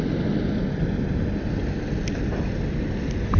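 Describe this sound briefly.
Steady low rumble of wind on the microphone.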